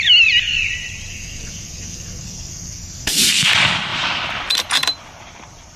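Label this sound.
coyote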